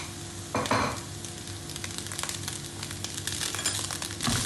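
Diced vegetables and boiled rice sizzling in oil in a frying pan, with a wooden spatula stirring and scraping against the pan, loudest about a second in and again near the end.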